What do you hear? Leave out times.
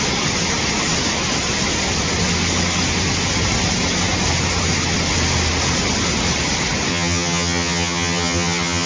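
Shallow rocky stream running over stones in small cascades, a steady, unbroken sound of flowing water.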